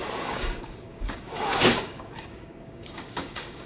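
Refrigerator door being opened: a light knock about a second in, then a louder thud as the door comes free just before two seconds in.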